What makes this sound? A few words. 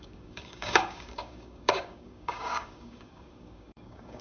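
knife chopping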